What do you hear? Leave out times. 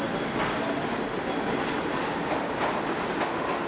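R46 subway train pulling out of an underground station.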